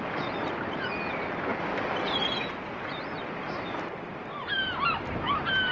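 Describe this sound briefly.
Beach ambience.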